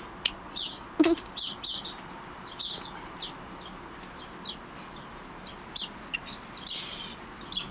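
Small birds chirping over and over, short high calls scattered throughout. A short sharp sound stands out about a second in, and a quick run of rapid clicking comes near the end.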